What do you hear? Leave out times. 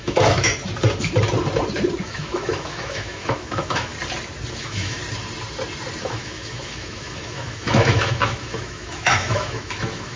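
Dishes being washed by hand at a kitchen sink: crockery and cutlery clattering.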